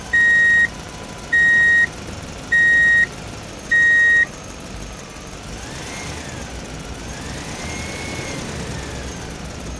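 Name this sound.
reversing beeper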